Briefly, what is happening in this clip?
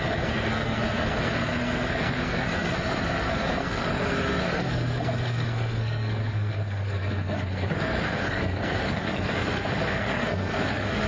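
Volvo estate banger car's engine running hard during a race, heard from inside the stripped-out cabin amid road and body rattle. The engine note drops and climbs again several times as the driver lifts off and accelerates.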